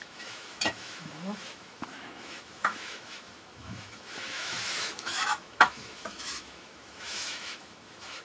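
Metal ladle stirring and scraping in a cooking pan, with a few sharp clinks of metal utensils against pots, the loudest about six seconds in, and short stretches of food sizzling as it is stirred.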